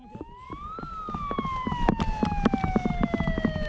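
A siren rising in pitch to a peak about a second in, then slowly winding down in pitch, with a rapid run of clicks underneath.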